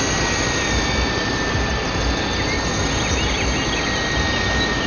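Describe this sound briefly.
Blade CX2 coaxial electric RC helicopter in flight.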